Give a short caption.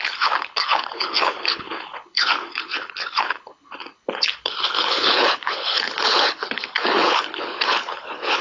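Refrozen ice coated in matcha powder crunched and chewed in big mouthfuls, close up: a dense, irregular run of crackling crunches.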